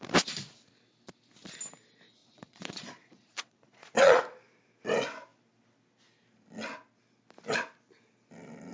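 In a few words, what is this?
dog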